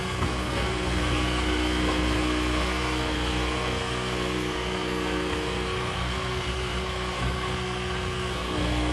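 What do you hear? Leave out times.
Kubota KX080-4 excavator's diesel engine running while its hydraulics work a timber grab.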